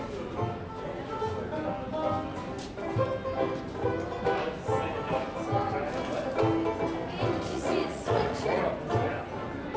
neoscenes: banjo in the background